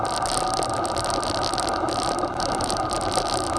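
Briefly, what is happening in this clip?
Yamaha XJ6's inline-four engine running at steady revs under way, heard from on the bike, with wind and road noise.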